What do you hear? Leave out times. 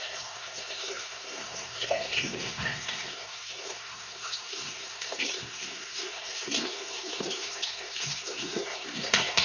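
Water running from a tap into a sink.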